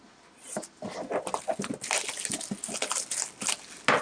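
Crinkly plastic wrap being picked at and peeled off a small metal trading-card tin, a dense run of small crackles and clicks, with a sharp knock from the tin about four seconds in.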